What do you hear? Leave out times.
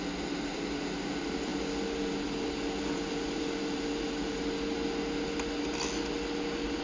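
Steady rushing cabin noise of a Boeing 737's jet engines and airflow, heard from a seat over the wing on approach, with a steady hum.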